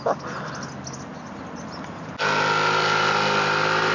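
Yamaha NMAX scooter's single-cylinder engine idling steadily, cutting in abruptly about two and a half seconds in. Before that, a rapid series of short tones, about five a second, stops just after the start and is followed by a quieter stretch.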